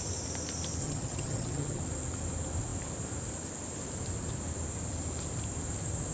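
Insects in the woodland keeping up a steady, high-pitched drone without a break.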